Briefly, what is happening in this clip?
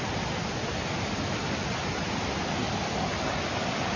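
Steady rushing of a river's flowing water.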